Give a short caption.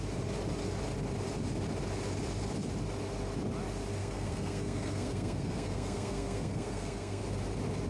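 Boat engine running at a steady speed, a constant low drone, with wind buffeting the microphone.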